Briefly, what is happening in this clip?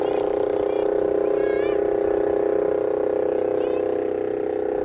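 Engine of a motorized wooden banca (bangkang de motor) running steadily under way.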